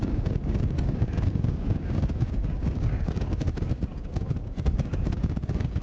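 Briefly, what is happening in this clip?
Polo ponies galloping on turf, their hooves making a continuous run of sharp thuds, over a low rumble of wind on the microphone.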